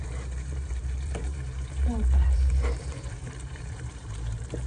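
Tomato-sauce stew simmering and sizzling in a pot on a gas burner, with a few soft plops as potato chunks are dropped in by hand, over a steady low rumble.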